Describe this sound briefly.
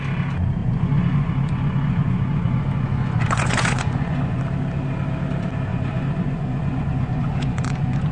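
Vehicle engine idling steadily while a big off-road truck tyre rolls over small plastic gel tubes on concrete.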